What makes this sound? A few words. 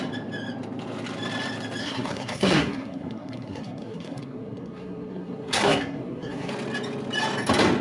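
vending machine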